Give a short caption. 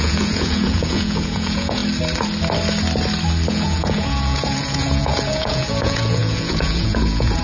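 Chopped onion and garlic sizzling steadily in hot oil in a metal wok, with irregular taps and scrapes of a wooden spatula stirring them against the pan.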